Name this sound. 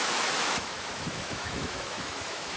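waterfall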